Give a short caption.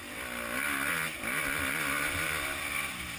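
Motocross bike engine revving hard, its pitch climbing and falling again and again as the rider accelerates and backs off over the track's jumps, heard from a helmet-mounted camera.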